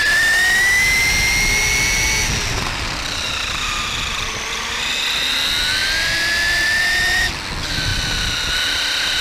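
Whine of a Traxxas E-Revo RC truck's 2200kv brushless motor and 23/54 pinion and spur gears as it drives, heard from a camera mounted on the truck. The pitch rises with speed, eases off about two and a half seconds in and builds again. Near the end it cuts off sharply as the throttle is let off, then picks up again. Rumble of the knobby tyres on asphalt runs underneath.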